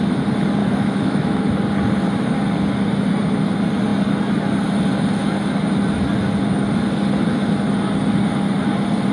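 Steady machinery drone of a parked airliner and its apron equipment running, a constant low hum under an even roar with a fainter steady higher tone.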